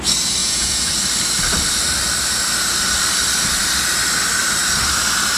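A steady hiss that comes in suddenly just after the start and holds at an even level.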